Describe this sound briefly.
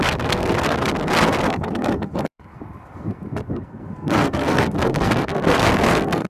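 Wind buffeting the camera microphone outdoors, a loud, gusty rumble.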